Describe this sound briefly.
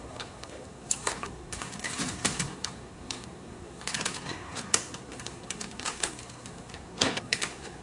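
LEGO Technic plastic parts clicking and snapping together as body panels are pressed on by hand.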